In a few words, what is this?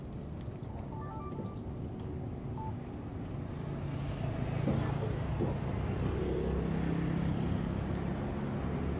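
road traffic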